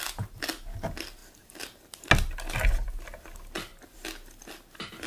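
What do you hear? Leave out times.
Close-miked chewing and biting of a mutton curry meal: irregular mouth clicks and crunches.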